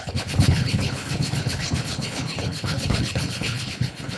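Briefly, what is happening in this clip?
Hand sawing through a wooden dowel: quick back-and-forth strokes of a hacksaw cutting a slot lengthwise into the wood.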